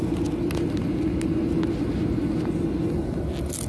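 Cabin noise inside a Boeing 737 airliner taxiing: a steady low rumble from the engines and air system with a strong even hum, and a few small clicks.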